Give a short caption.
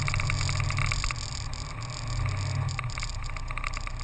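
Steady rumble of a vehicle riding along a dirt track, with wind and tyre noise on the handlebar-mounted microphone.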